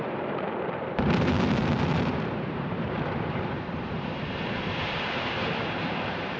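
Explosive demolition of a high-rise tower block: blast noise already running, a second sudden loud blast about a second in, then a long rumble of the building coming down that slowly fades.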